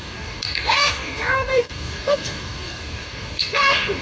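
A woman's high-pitched, wordless calls to a dog: short syllables that rise and fall in pitch, in a quick run about a second in, once more a moment later and again near the end. A sharp click comes just before the first run.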